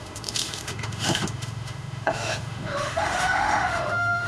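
A rooster crowing once, a long call starting about three seconds in and ending on a held note. Before it come a few sharp knocks on a wooden chopping board, the loudest nearly two and a half seconds in.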